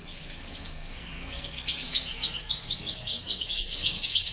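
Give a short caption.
Caged songbirds singing: a fast, near-continuous twittering of rapid chirps and trills.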